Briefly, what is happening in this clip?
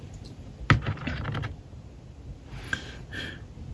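Scattered light clicks and taps of a plastic action figure being handled and set down among others on a display.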